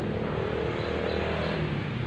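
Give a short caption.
Road traffic: a motor vehicle's engine running as it passes, a steady hum whose pitch shifts slowly.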